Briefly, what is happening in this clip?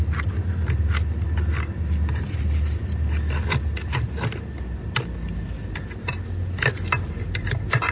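Hand tool and gloved hands prying and scraping at the mini excavator's final drive cover plate and the frozen mud packed into it.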